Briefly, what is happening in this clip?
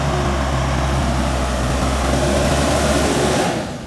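JCB 3DX backhoe loader's diesel engine running under working load as the machine drives and pushes soil with its front bucket, the engine note stepping up and down as it works.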